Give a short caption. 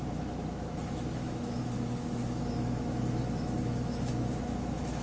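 A double-decker bus's engine and drivetrain running while it drives, heard from the lower-deck cabin, its pitch slowly falling and rising as the bus eases off and picks up speed, with light rattles from the cabin.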